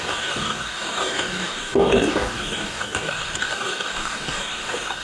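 Footsteps and camera handling noise over a steady hiss: one sharp thump about one and a half seconds in, then a few light clicks.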